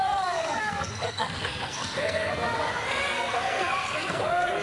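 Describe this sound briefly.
Indoor basketball game in a gym: overlapping crowd and bench voices with a basketball bouncing on the hardwood floor, echoing in the hall.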